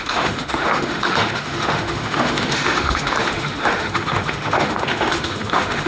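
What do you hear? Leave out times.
Gravel crunching in quick, irregular clicks as it is crossed on a rough, unlit tunnel floor.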